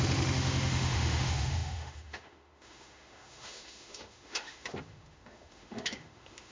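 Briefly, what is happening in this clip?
Subaru Impreza's flat-four engine running at low speed as the car is driven slowly up onto a flatbed trailer.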